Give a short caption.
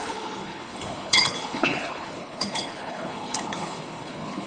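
Chopsticks clinking and scraping against a bowl while stirring and lifting instant noodles: many short, sharp clicks, a few of them ringing briefly.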